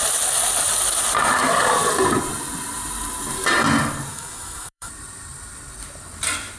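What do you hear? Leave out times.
Onion-tomato masala sizzling in oil in a metal kadhai.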